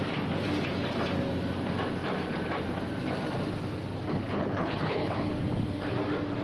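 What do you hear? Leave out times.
Continuous loud mechanical rumble and clatter with hiss, without a break.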